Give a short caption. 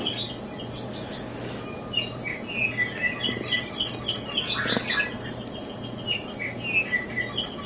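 Wild birdsong playing from a cat-entertainment DVD on a television: many quick chirps and short twittering calls from several birds, overlapping throughout. A faint low hum lies underneath.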